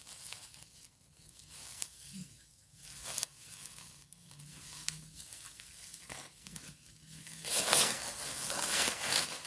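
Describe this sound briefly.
Dry grass and fallen leaves rustling and crackling under gloved hands that are picking mushrooms from the ground.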